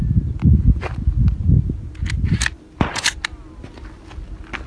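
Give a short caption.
Gunshots on an outdoor shooting range.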